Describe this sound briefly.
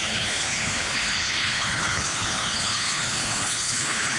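Cessna 208B Grand Caravan's Pratt & Whitney PT6A turboprop running as the plane taxis across grass, with a steady high whine over the propeller noise. It grows slightly louder as the plane comes closer.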